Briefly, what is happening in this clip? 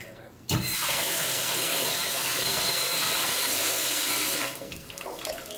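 A fabric panel being hand-washed in a stainless steel sink of water: sloshing and small splashes as a hand presses it under.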